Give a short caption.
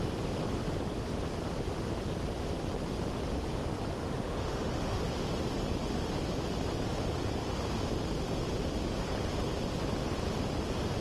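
Loud, steady wind rumble buffeting an action camera's microphone in flight, with no change throughout.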